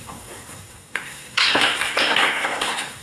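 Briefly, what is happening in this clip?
Chalk tapping and scraping on a blackboard as short dashed strokes are drawn.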